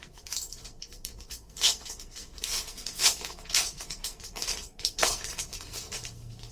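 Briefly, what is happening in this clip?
Trading card pack wrapper crinkling and tearing as it is peeled open by hand, a run of short irregular crackles.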